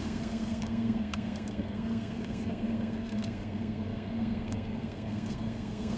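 Freight train of loaded ethanol tank cars rolling past: a steady rumble of wheels on rail with a constant low hum and a few sharp clicks.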